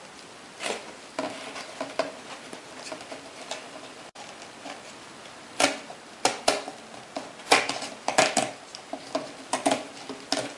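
Scissors snipping through window-screen mesh glued over a plastic cup: sharp snips at irregular intervals, with a lull of a few seconds near the middle.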